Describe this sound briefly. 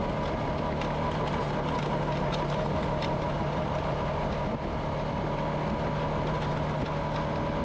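Honda FourTrax Foreman ATV's single-cylinder four-stroke engine running at a steady cruising speed, with tyre and trail noise.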